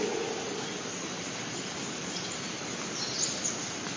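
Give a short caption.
Rainforest ambience: birds chirping in short high calls scattered throughout, over a steady hiss and a steady high whine.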